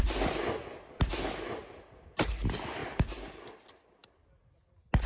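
Centrefire rifle shots: five sharp cracks spread irregularly over a few seconds, most followed by an echoing tail.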